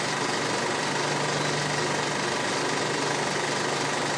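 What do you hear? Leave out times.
Steady mechanical running noise: an even, rattling hum that never changes in level.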